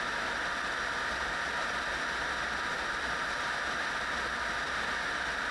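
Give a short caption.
Steady rushing of wind and road noise on a camera fixed to a vehicle moving along a narrow tarmac road.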